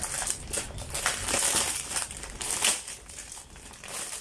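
Clear plastic packaging bag crinkling in irregular bursts as it is handled and opened by hand; the loudest crinkle comes near three seconds in.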